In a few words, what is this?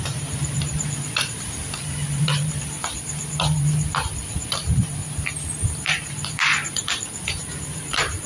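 footsteps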